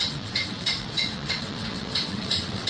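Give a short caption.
Light metallic clicks and clinks in clusters as clutch plates are handled and slid into the clutch basket of a Yamaha Gladiator motorcycle engine, over a steady low background rumble.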